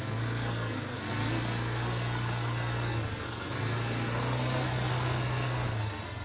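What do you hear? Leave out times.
Small motorbike engine running during a ride, its pitch rising and falling as the throttle opens and eases off several times, over steady wind and road noise.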